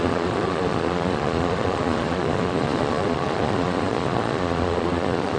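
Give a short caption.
Steady running noise inside a moving rubber-tyred NM-79 metro car: a constant rumble and hiss with a faint low hum.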